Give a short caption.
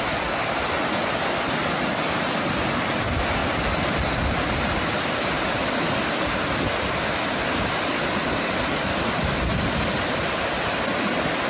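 A fast, shallow river rushing over rocks in whitewater riffles, a steady, even rush of water.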